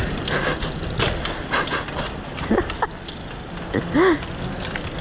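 Custom freeride mountain bike being ridden, with steady tyre and wind noise and scattered knocks and rattles. A few short pitched sounds come through about three and four seconds in.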